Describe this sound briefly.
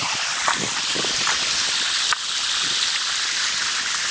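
Shallow mountain river rushing over stones, a steady hiss of flowing water.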